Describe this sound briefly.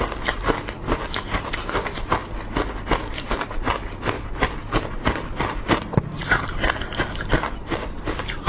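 Chewing on refrozen block ice coated in matcha powder: a continuous run of rapid, sharp crunches and crackles.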